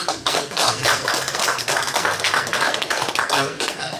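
Audience applauding, a dense patter of hand claps.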